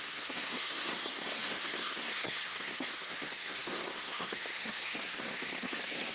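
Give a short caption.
Wood lathe work on a large spinning wood blank: a steady, loud hiss of the tool biting into the wood.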